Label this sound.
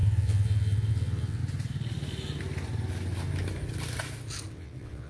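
motorcycle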